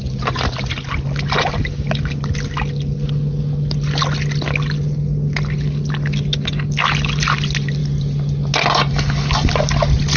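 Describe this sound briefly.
Hands sloshing and splashing in shallow muddy water, in many short irregular splashes, while groping for fish and snails. A steady low hum runs underneath.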